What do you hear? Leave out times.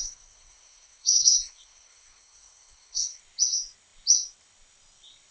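A bird chirping repeatedly.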